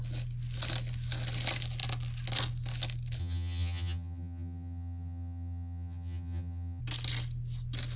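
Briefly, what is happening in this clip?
Small clicks and clinks of beads and jewelry being handled on a tabletop, with stretches of rustling, over a steady low hum.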